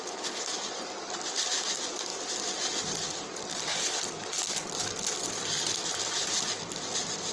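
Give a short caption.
Foil spice packet crinkling and rustling in the hands as pickle masala powder is shaken out of it, in irregular crackles throughout.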